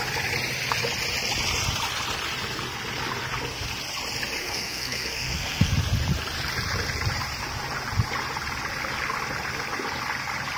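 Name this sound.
running water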